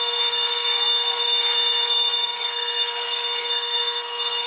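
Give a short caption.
Woodworking power tools running in turn, with no speech.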